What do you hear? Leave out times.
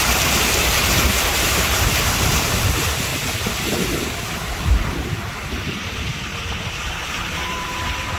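Floodwater rushing and splashing along the side of a vehicle as it wades through a flooded street.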